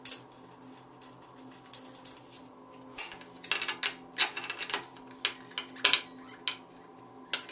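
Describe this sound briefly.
Small metal parts and hand tools clicking and clinking against a motorcycle frame and its fittings as they are handled and fitted.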